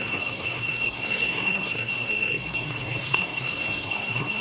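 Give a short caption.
Steady, high-pitched insect drone.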